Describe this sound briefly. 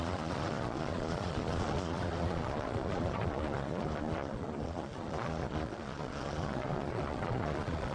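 Gale-force wind and heavy surf breaking on a beach: a loud, unbroken rush of wind and waves, with the wind buffeting the microphone.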